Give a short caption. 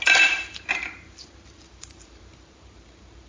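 Slime being stretched and squished by hand, with small plastic slime tubs handled: scattered sharp sticky clicks and small pops, and two short crackly clusters, the louder one late on.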